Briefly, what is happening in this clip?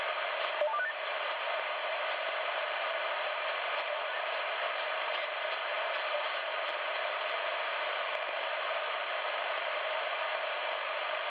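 Steady static hiss from a CRT SS 9900 CB radio's speaker, receiving 27.555 MHz in upper sideband (SSB) with no voice coming through. The sound is the band's background noise.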